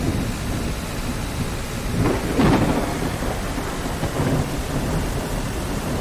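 Steady rain hiss with a low rumble of thunder that swells about two seconds in and fades over the next second.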